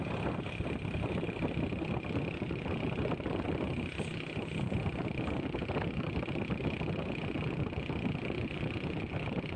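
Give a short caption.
Heavy MAN tractor trucks towing lowbed trailers driving past, their diesel engines running steadily with road noise.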